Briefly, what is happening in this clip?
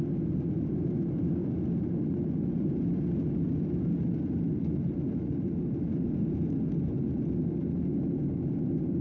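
Inside the cabin of a Boeing 737-800 during takeoff: its CFM56-7B jet engines at takeoff thrust, with airflow noise, as the jet rolls down the runway, lifts off and climbs. A loud, steady, even noise.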